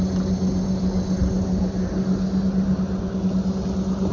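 Bow-mounted electric trolling motor humming steadily, with a low rumble of wind and water underneath.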